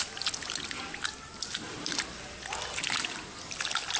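Hands working through wet mud and shallow water: irregular squelches, wet slaps and small splashes.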